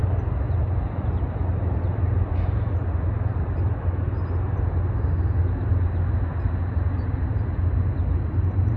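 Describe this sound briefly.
Steady low rumble of outdoor vehicle traffic.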